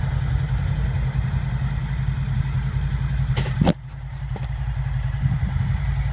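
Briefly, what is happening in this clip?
2002 Honda VFR800's V4 engine idling steadily just after a cold start.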